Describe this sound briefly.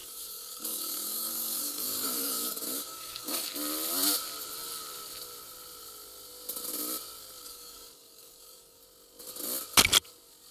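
Yamaha YZ250 two-stroke single-cylinder dirt bike engine being ridden, its pitch rising and falling over and over as the throttle is opened and closed. Several sharp knocks sound over it.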